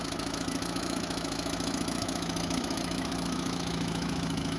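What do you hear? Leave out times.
1963 Mercury Merc 350 35 hp twin-cylinder outboard running steadily in a test tank, with water churning around its lower unit. This is its first test run after twenty years laid up, fitted with a new water-pump impeller and new magneto points.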